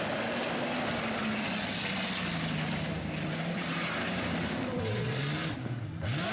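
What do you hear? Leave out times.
Holden VR Commodore's 3.8-litre Buick V6 held at high revs in a burnout over the steady hiss and squeal of the spinning rear tyres.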